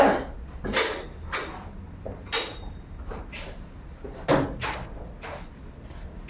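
Irregular sharp plastic-and-metal clacks and knocks of LED video-wall display modules being handled and fitted into their cabinets, about eight in all, the loudest near the start and one about half a second in.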